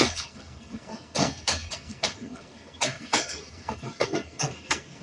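Passenger train wheels clacking over rail joints while running, with sharp irregular clacks about two or three a second over a steady low rumble.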